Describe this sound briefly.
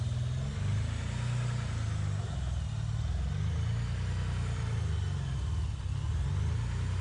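Mitsubishi GTO's twin-turbo DOHC V6 idling steadily with a persistent high whine that new intake manifold gaskets have not cured. The owner had taken the whine for a boost leak.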